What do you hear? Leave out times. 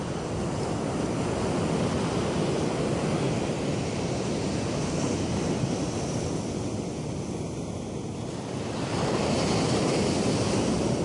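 Ocean surf: small waves breaking and washing up the beach in a continuous rush.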